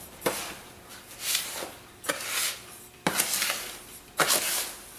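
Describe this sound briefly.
Epsom salts and dried lemongrass being stirred and scraped by hand in a tub.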